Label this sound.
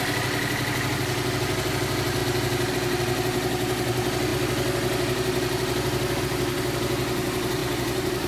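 motorcycle engine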